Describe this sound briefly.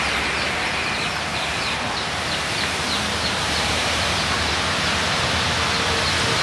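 Steady rush of water running and splashing through a shallow channel.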